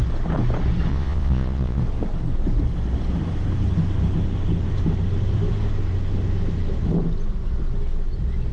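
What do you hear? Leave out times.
Jeep driving off-road on a sandy dirt track: a steady low engine drone with road and wind noise, and frequent knocks and rattles from the bumpy surface.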